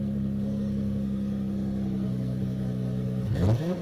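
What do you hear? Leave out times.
Car engine cold-started.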